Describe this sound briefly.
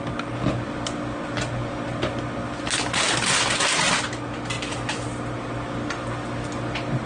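Four bursts of crinkling and crackling as crisp pork cracklings and their packaging are handled.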